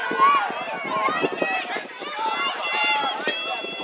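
Many high voices shouting and calling over one another at once, with no clear words, from people at a girls' lacrosse game in play.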